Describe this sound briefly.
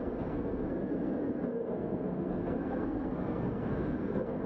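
Steel roller coaster train running on its track, heard from a camera mounted on the train: a steady rush of wind on the microphone with the rumble of the wheels on the rails.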